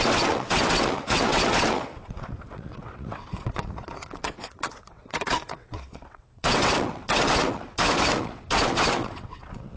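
AR-15 rifle firing shots right at the microphone, each blast so loud it clips: three quick shots at the start, then a gap of about five seconds with only light clicks and knocks, then four more shots in quick succession.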